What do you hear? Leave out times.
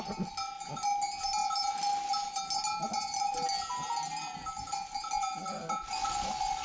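Metal livestock bells on the flock ringing and clanking without a break, with light crackling and rustling from hands husking wild pistachios into a plastic bag.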